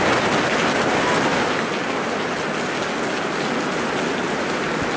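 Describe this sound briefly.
Heavy rain falling, a dense, even hiss.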